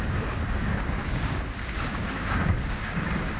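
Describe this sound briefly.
Wind buffeting the microphone, with small sea waves washing and foaming against the shore rocks.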